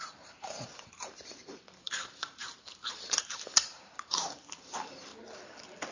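Close-up chewing and crunching of a Kit Kat chocolate-covered wafer bar: a run of irregular crisp crunches, the sharpest about three and a half seconds in.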